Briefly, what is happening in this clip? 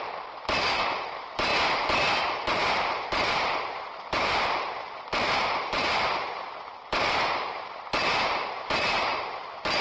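Full-size SIG 9mm pistol fired in slow rapid fire.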